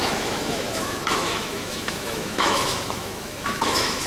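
Tennis ball struck by rackets in a baseline rally: three sharp hits about 1.3 seconds apart, over quiet hall ambience.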